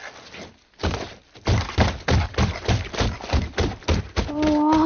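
A run of thumps beaten faster and faster like a drum roll. Near the end a voice comes in with a long held note that rises slightly, a 'ta-da' as the tiger jumps through the hoop.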